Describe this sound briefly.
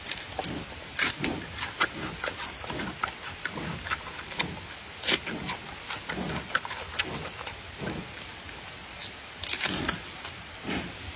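Giant panda chewing and crunching bamboo.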